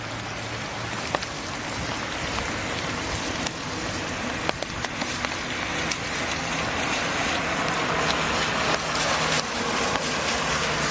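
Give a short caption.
Heavy rain pouring onto a flooded street and water-filled gutter.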